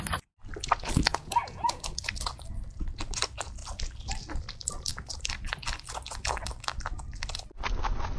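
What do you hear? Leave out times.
Rabbits chewing and crunching fresh vegetables, a fast, irregular run of small crisp clicks.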